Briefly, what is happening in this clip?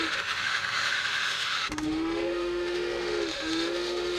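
A chime-type train whistle sounding a chord of three held notes.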